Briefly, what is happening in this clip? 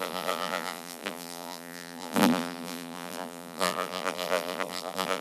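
A black Labrador panting: a steady run of quick, short breaths.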